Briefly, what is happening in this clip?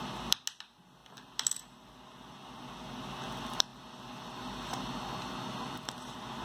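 Scattered small, sharp clicks and taps of a metal hex driver and 3D-printed plastic parts being handled.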